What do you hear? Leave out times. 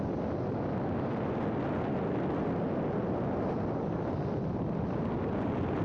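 Fishing boat under way: its engine running steadily under loud wind on the microphone and water rushing past the hull.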